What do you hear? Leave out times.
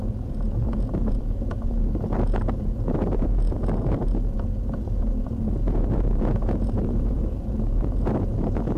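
Wind buffeting an action camera's microphone while cycling.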